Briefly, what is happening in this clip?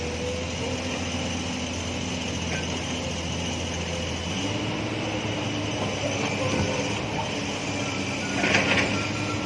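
Diesel engine of a log truck hauling a full load of timber through mud.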